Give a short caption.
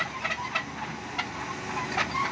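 Diesel engine running steadily as a Komatsu tracked excavator moves on the road, its steel tracks clicking and clanking on the pavement, with another diesel truck idling.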